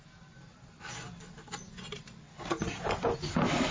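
Light knocks and rubbing of wood being handled in a woodworking job. It is almost quiet for the first second, then a soft rustle, then scattered knocks from about two and a half seconds in, the loudest near the end.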